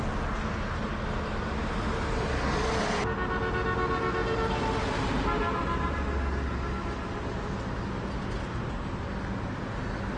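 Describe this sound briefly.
Highway traffic with container semi-trucks and other vehicles passing, a steady mix of engine and tyre noise.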